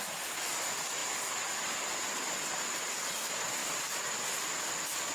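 Steady rush of flowing stream water, with a constant high-pitched insect drone over it.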